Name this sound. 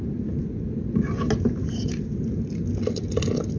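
metal pot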